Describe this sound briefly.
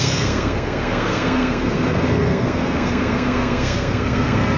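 Diesel engine of a Mack front-loader garbage truck revving under hydraulic load as its forks lift a dumpster over the cab to empty it, with sharp knocks and clanks along the way.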